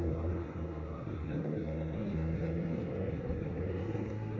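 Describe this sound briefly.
An engine running steadily.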